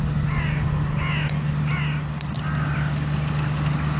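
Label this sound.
crow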